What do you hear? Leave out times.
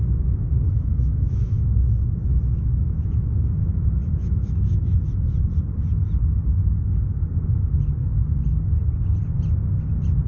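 A steady low rumble runs throughout, with scattered short high chirps and clicks.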